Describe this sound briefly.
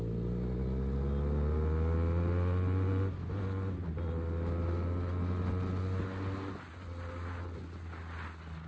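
QJ Motor SRK 400 motorcycle's engine and exhaust under riding, the revs climbing and falling over and over as the throttle is opened and closed and the gears change.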